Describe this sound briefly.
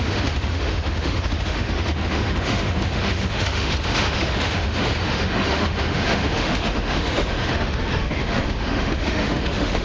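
Freight cars of a long mixed freight train rolling past close by: tank cars, covered hoppers and a centerbeam flatcar. Their steel wheels make a steady, loud rumble on the rails, with some clickety-clack.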